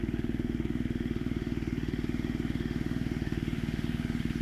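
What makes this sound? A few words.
motorcycle exhaust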